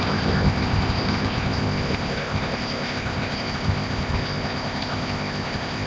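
Fire engine's diesel engine idling steadily at the curb: a constant low hum with a thin high whine above it, and a lower drone that fades out about a second in.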